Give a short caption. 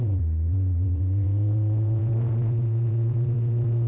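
Formula Renault single-seater's four-cylinder racing engine, heard very loud and close from an onboard camera as the car laps the circuit.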